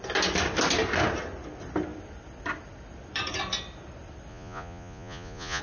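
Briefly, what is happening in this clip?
Metal knocks and clatter of a pressure kerosene stove being handled: its frame and tank bumped and set down on a wooden shelf, and its parts fitted, in irregular clanks with several louder knocks.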